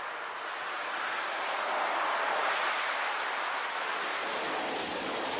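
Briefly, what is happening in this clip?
AV-8B Harrier II's Pegasus turbofan at full power during a short takeoff run.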